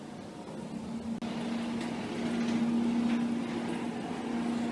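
A rollercoaster train running along its track: a loud steady rumble with a low hum that swells about one and a half seconds in.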